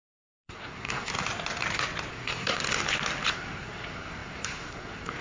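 Light-up inline skate wheels ticking as they roll over brick pavers: irregular sharp clicks, several a second, starting under a second in, thickest about halfway through.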